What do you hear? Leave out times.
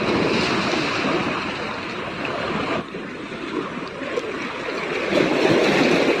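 Sea surf washing over a rocky, pebbly shore.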